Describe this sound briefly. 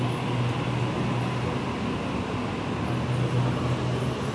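Waratah double-deck electric train pulling away from the platform, a steady low hum that swells a little at times as the cars pass.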